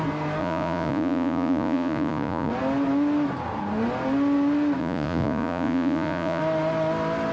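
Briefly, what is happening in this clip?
Rally car engine heard from inside the cockpit, revving hard through the gears. Its pitch climbs and drops back at each gear change.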